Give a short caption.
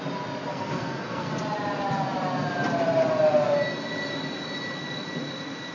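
Low-floor articulated rnv tram passing close by.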